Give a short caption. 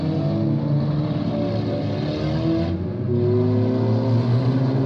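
Several demolition-derby cars' engines running and revving together, their pitches rising and falling over one another as the cars accelerate and slow in the arena.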